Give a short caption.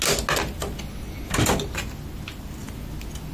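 Scattered small clicks and knocks of a screwdriver and a plastic cover being worked loose inside a Canon imageRUNNER copier.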